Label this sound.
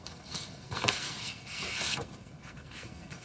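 paper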